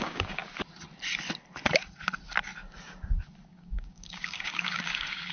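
A few small clicks and knocks, then, about three and a half seconds in, water starts pouring out in a steady stream to give a dog a drink.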